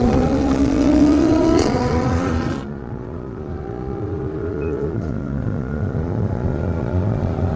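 McLaren 720S twin-turbo V8 at full throttle, heard from inside the car, accelerating hard through the gears. The pitch climbs steadily and drops at upshifts about two and five seconds in.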